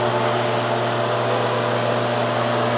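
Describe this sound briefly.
LG microwave oven running, a steady hum over an even hiss.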